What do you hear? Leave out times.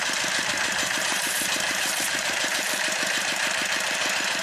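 Engine of the pump that drains the pond, running steadily with a fast, even knocking beat.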